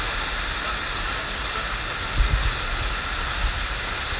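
Steady rush of water from a FlowRider sheet-wave ride, pumped in a thin sheet up the padded slope, with a few low thumps about halfway through.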